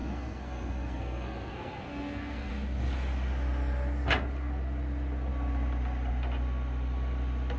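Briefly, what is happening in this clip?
Caterpillar 312 hydraulic excavator's diesel engine running under working load, its drone and hydraulic whine rising and falling as it digs and swings, with three sharp clanks.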